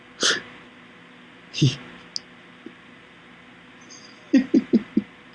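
Sleeping Siberian husky's mouth making wet tongue smacks and clicks as it laps at the air in its sleep, as if drinking: a couple of single smacks, then four quick ones in a row near the end.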